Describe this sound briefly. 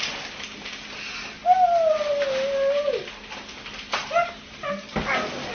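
A woman's long, drawn-out calls, calling out to someone in the house.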